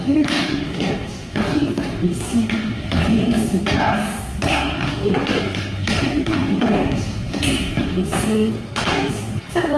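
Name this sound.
footsteps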